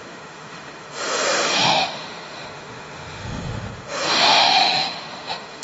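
A Qur'an reciter's deep breaths into a close microphone: two long, noisy inhalations of about a second each, some three seconds apart, drawn before the next long recited phrase. A few faint clicks follow near the end.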